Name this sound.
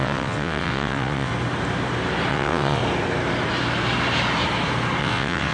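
drone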